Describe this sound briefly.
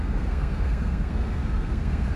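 Steady road noise inside a moving car's cabin: a low tyre and engine rumble with rushing air, even throughout.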